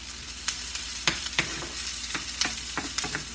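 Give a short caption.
Garlic and onion sizzling in oil in a frying pan, with a utensil clicking and scraping against the pan at irregular moments as it is stirred.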